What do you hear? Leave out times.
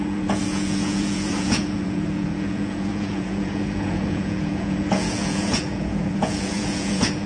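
Automatic spray-painting machine with a water-curtain booth running: a steady motor hum under a loud hiss of spray guns and falling water.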